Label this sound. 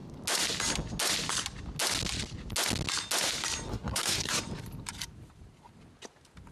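rifle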